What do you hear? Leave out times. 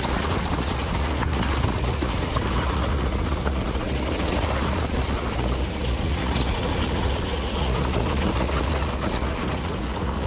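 Steady rush of wind on the microphone mixed with tyre and trail noise from a mountain bike riding along a trail, unbroken throughout.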